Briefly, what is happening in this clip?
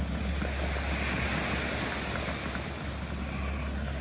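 Steady low rumble of wind on the microphone over a broad wash of outdoor background noise.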